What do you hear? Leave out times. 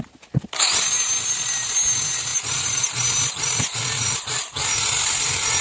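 Belt grinder running with steel being ground against the belt, a steady motor hum under the grinding.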